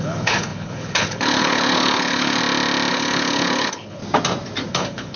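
Handheld pneumatic air hammer running in one steady, rapid burst of about two and a half seconds, starting about one and a half seconds in. Scattered metal knocks and clinks come before and after it.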